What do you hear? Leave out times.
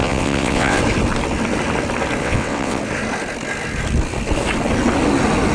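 Mountain bike riding over a rough trail: steady tyre rumble and rattling.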